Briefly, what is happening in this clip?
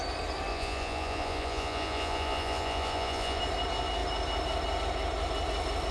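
Class 66 diesel locomotive, its two-stroke V12 engine running, hauling a freight train slowly past with a steady low rumble, while the wheels squeal in thin high steady tones.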